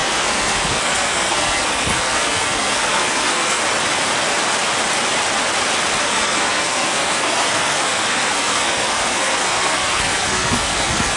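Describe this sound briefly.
Heavy rain falling steadily in an even hiss.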